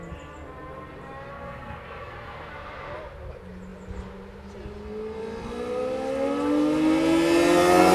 Jacksons Ln, Scarborough, UK - olivers mount road racing ... 2021 ...
bob smith spring cup ... F2 sidecars practice ... dpa 4060s to MixPre3 ...
May 2021